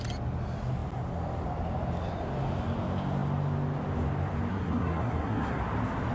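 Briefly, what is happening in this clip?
Road traffic in an underpass: cars passing on the road, a continuous low rumble of engines and tyres.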